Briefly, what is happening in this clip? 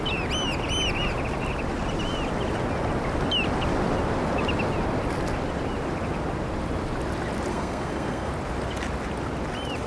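Small shorebirds calling.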